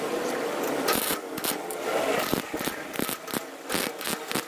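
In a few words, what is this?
angle grinder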